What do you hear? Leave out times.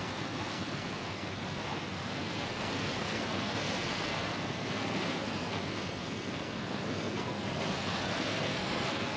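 Sea water rushing along the bow of a moving icebreaker sightseeing ship, with wind on the microphone: a steady, loud rush with a low, even hum beneath.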